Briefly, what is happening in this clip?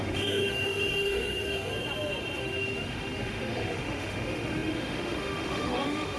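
Busy street-market ambience: a steady rumble of traffic and scattered voices.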